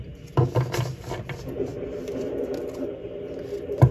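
Tarot cards being handled on a table as a card is drawn from the deck, with a few light taps and clicks about a second in.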